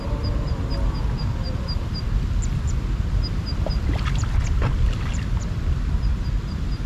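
A bird calling in runs of short, high, evenly spaced pips, about five a second, over a steady low rumble, with a few sharp clicks near the middle.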